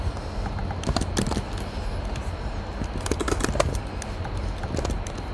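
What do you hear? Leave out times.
Typing on a computer keyboard: a long run of quick, uneven key clicks.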